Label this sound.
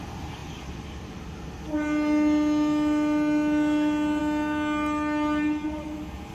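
train horn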